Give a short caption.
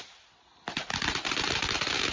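Warrior Fireworks Fury Fountain, a ground firework fountain, spraying sparks: a steady hiss thick with crackles.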